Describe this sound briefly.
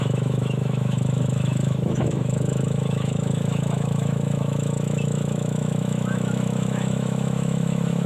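Homemade buggy's Suzuki Satria FU 150 motorcycle engine, a single-cylinder four-stroke, running at a fairly steady speed while driving.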